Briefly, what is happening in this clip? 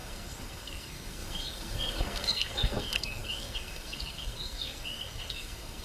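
Small birds chirping and singing in quick runs of short high notes, over the low steady rush of a flowing river.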